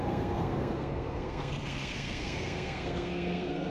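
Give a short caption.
Racing go-kart engine running hard.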